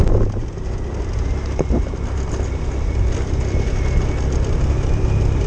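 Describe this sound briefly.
Motorcycle riding along a road, heard from a camera on the bike: a steady low rumble of engine and wind.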